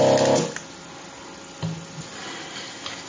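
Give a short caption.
Electric desoldering gun's vacuum pump humming steadily.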